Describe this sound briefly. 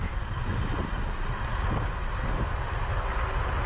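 Bluetran Lightning 72V electric scooter riding at speed: a steady, loud rush of wind over the microphone with tyre and road noise.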